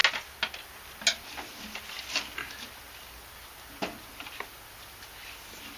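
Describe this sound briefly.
Irregular clicks and knocks from a battery charger being set down and its cables and clamps handled.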